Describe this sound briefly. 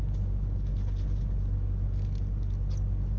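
A steady low mechanical hum, like a motor or engine running, holds throughout.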